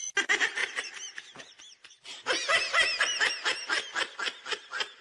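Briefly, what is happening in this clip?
High-pitched giggling laughter.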